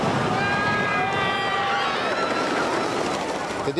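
Phoenix wooden roller coaster train rumbling and clattering along its wooden track, with riders screaming and yelling from about half a second to three seconds in.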